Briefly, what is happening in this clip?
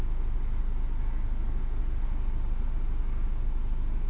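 Scania S500 truck's diesel engine idling steadily, heard inside the cab.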